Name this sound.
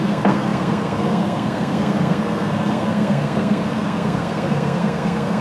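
room tone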